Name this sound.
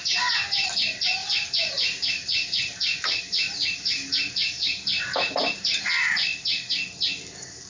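bird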